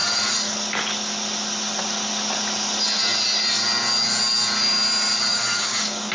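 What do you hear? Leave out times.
Table saw running with a steady hum while its blade rips wooden blocks in repeated passes.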